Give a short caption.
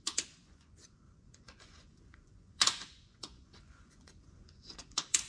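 Sharp metal clinks and taps of a tubular side step's mounting bracket and half-inch bolts being worked into the truck's rocker mounts, a tight fit. Irregular hits, some with a short ring.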